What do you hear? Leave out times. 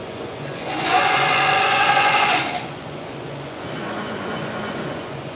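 Joint motors and gear drives of a 7-DOF robot arm whirring in repeated bursts as the arm moves, over a steady low hum.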